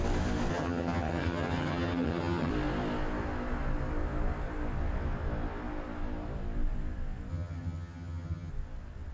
Lithuania, Sudeikiai, in the tube
small microphones placed in the two metallic tubes
21 July 2015